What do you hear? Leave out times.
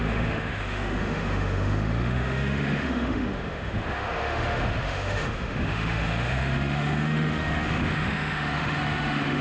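Homemade 4x4 tractor's engine running as it drives, its pitch rising and falling with the throttle.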